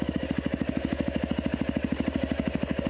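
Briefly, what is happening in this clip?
Enduro motorcycle engine running steadily at low revs with an even, fast beat, the bike ridden slowly along a forest trail.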